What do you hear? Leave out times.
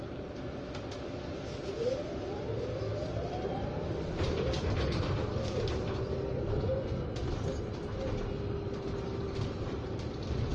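Cabin ride sound of a Proterra BE40 battery-electric bus.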